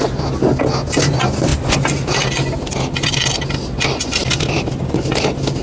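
Irregular small clicks, scrapes and rattles of thin metal dresser frame pieces being handled and fitted at a joint while a screw is turned in by hand, over a steady low hum.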